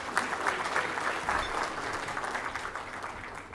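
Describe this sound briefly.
Audience applauding: many people clapping at once, building quickly.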